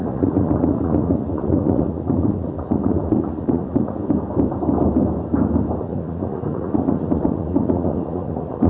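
Sustained gunfire and explosions heard from a distance: a continuous low rumble with many sharp cracks of shots running through it, swelling louder near the end.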